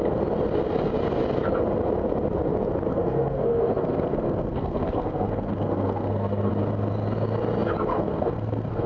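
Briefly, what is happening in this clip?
Isuzu D-MAX race pickup's 3.0-litre common-rail turbodiesel running hard under acceleration, heard from inside the stripped race cabin with heavy road and wind noise.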